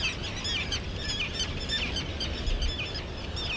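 Many terns calling over a colony: short, harsh, high calls with a falling end, overlapping several times a second, over a low rumble.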